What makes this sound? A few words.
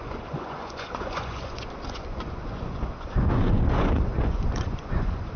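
wind noise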